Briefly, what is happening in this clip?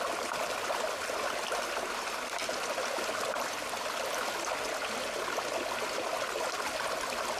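Shallow stream trickling steadily over rocks, with scattered light clicks as mussel shells are handled on the stone.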